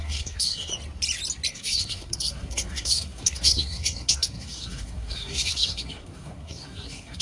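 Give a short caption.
A large flock of lovebirds chirping and chattering all at once, many shrill overlapping calls with a couple of brief lulls, over a low rumble.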